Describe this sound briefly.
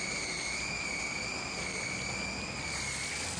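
Gas wok burner running with a steady hiss and a high, slightly wavering whistle.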